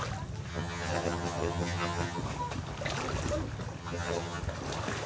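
Shallow seawater splashing and sloshing around a person's legs as they wade in barefoot, in a string of short splashes over a steady low rumble.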